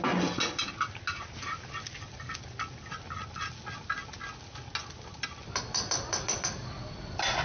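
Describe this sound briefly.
Irregular clinks and knocks of hard objects being handled, several with a short ringing tone.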